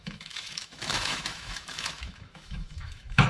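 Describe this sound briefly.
Chef's knife chopping fresh parsley on a plastic cutting board.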